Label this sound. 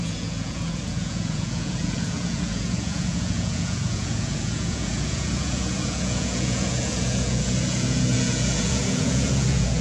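vehicle engine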